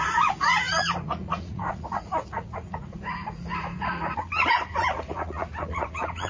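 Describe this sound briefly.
Newborn puppies crying: many short, high-pitched wavering squeals one after another.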